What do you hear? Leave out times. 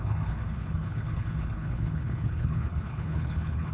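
Truck engine idling steadily, with a few faint metal clicks from a wrench turning the nut on the cage bolt of an air brake chamber.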